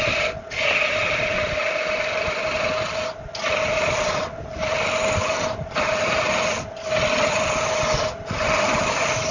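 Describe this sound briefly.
Gouge cutting a wooden blank spinning on a wood lathe.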